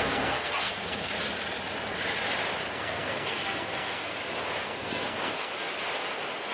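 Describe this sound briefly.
Diesel freight locomotive's air horn sounding two blasts for the grade crossing.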